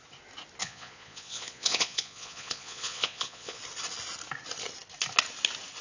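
Thin paper wrapping crinkling and rustling as it is pulled out and unfolded by hand: a run of small crackles and clicks that grows busier about a second in.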